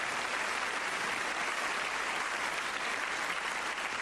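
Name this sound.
audience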